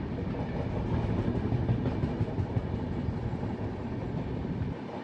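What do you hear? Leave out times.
Indian Railways express train passing close by: a steady, loud rumble of wheels on rails with clickety-clack over the rail joints.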